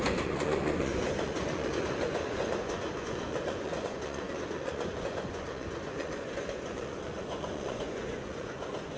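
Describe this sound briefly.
New York City subway train running by, its wheels clattering over the rail joints.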